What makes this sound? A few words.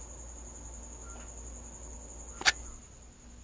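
cricket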